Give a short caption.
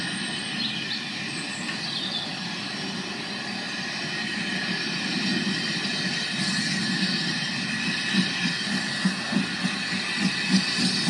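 Bagnall saddle-tank steam locomotive No. 2 approaching with its train.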